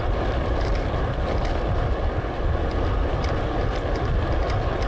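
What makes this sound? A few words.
wind noise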